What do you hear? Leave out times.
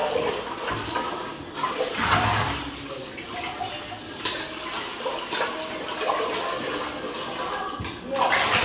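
Water running and splashing from a tap over steel pots and dishes being washed.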